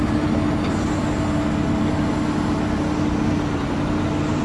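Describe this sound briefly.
Heavy diesel engines of a crawler excavator and dump trucks running at work, a continuous machine rumble.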